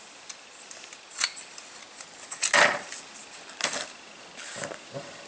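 Plastic building-brick model being handled: scattered light clicks and rattles of the plastic pieces, with one louder click about two and a half seconds in and another about a second later.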